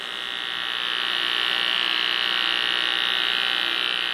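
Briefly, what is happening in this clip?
Electric hair clippers running with a faint, steady buzz as they shear hair down short.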